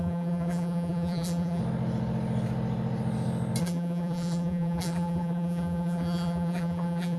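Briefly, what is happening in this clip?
A steady low hum, with scattered faint clicks and scrapes of a knife against a steel plate as a slab of kalakand is cut into squares.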